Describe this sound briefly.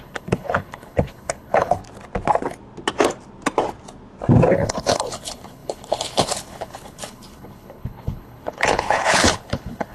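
A cardboard trading-card hobby box and its foil packs being handled and opened: a run of sharp clicks, knocks and crackles of cardboard and wrapper.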